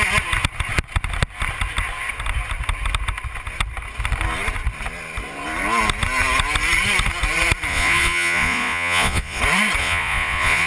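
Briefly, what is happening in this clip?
Dirt bike engine revving hard and dropping back again and again as the rider accelerates, shifts and backs off, with heavy wind rumble on the bike-mounted microphone.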